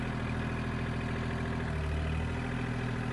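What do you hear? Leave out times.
Kubota L2501 compact tractor's three-cylinder diesel engine running steadily while the front loader digs.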